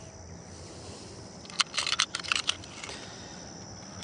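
Handling noise: a quick cluster of light clicks and rustles about two seconds in, over a low steady outdoor background.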